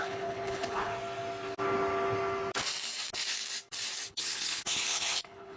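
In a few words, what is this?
arc welder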